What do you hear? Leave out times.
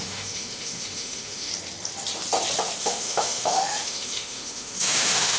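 A tempering of mustard seeds, curry leaves and dried red chillies sizzles in hot oil in an aluminium kadai, and a spoon clinks against the pan a few times.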